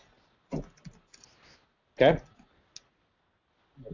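A few scattered key clicks on a computer keyboard.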